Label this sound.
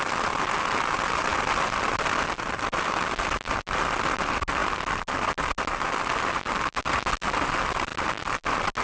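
rain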